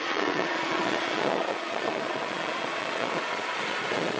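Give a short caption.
Rail maintenance-of-way machines running along the track: engine noise with a steady whine and wheels rolling on the rails, with a few sharp clicks.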